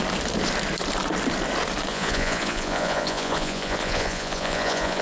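Mountain bike tyres rolling over loose, stony ground: a steady crackling hiss with many small clicks of grit and stones.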